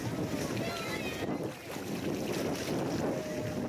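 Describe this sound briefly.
Pool water churning and splashing right against the microphone in a lazy river's current, mixed with wind buffeting the microphone; a loud, steady rush.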